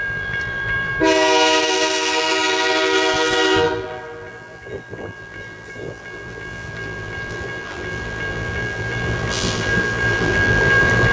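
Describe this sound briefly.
Diesel freight locomotive's air horn: the tail of one blast as the sound opens.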